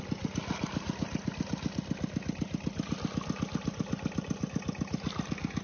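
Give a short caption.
Old single-cylinder diesel engine running steadily under load, belt-driving a water pump, with an even, rapid chugging beat throughout.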